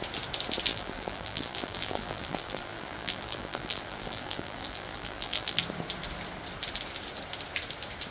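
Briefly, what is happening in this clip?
Steady rain falling, an even hiss with many sharp drop ticks scattered irregularly through it.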